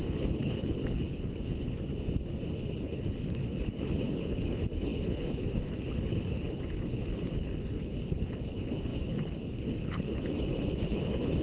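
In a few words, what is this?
RC glider motor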